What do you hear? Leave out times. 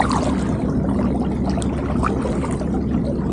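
Kayak paddle strokes: the blades dip and splash, water drips and trickles off them, and water laps against the hull of a plastic Tucktec folding kayak, with irregular small splashes over a steady low hum.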